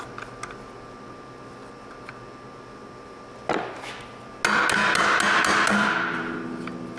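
Sharp knocks on metal clutch parts: a single knock, then about a second later a quick run of about six strikes, roughly five a second, with a ringing that fades away after.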